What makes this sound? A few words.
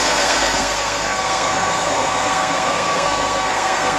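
truck engine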